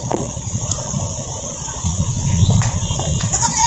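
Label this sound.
animal call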